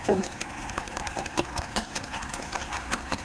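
Coil whisk beating eggs and sugar in a glass bowl, its wire coil clicking and tapping against the glass in a quick, steady run of several clicks a second.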